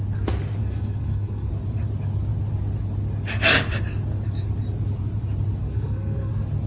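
Domestic cat purring loudly and steadily, with one brief higher sound about three and a half seconds in.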